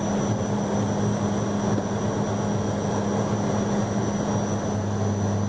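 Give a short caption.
Airliner engine noise heard inside the cabin on the approach to landing: a steady drone with a low hum and a thin high whine.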